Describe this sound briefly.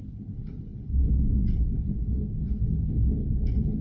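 Rolling thunder.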